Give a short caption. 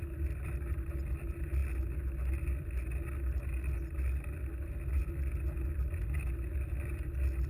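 Steady, loud, low rumble of wind and road noise picked up by a handlebar-mounted GoPro HD2 through its housing as the bicycle moves. It holds constant throughout, muffled, with no distinct events.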